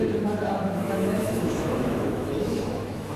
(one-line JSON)
{"title": "Namur, Belgique - CPAS reception", "date": "2016-04-19 11:10:00", "description": "The main reception of the CPAS. This is an office helping people who have financial difficulties.", "latitude": "50.45", "longitude": "4.87", "altitude": "80", "timezone": "Europe/Brussels"}